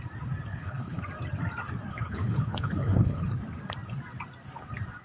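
Seawater lapping and gurgling against the side of a boat, uneven and swelling about two and a half seconds in, with a few sharp clicks.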